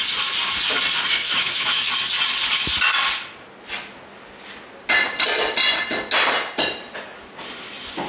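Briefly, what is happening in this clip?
Gloved hands rubbing across the frosted freezing plate of an LCD freeze separator machine: a run of quick scratchy strokes.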